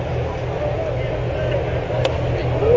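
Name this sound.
catcher's mitt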